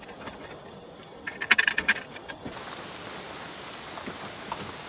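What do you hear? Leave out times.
Handling and fixing work on a sheet of foil-faced insulation around a window from an aluminium stepladder: scattered clicks and knocks with rustling.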